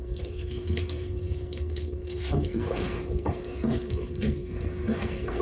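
Light scratching, scraping and tapping of hand work on a freshly grouted mosaic, with one sharper knock about three and a half seconds in.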